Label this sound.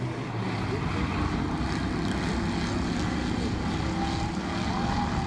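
race car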